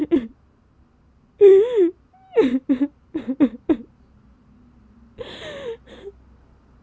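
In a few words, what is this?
voice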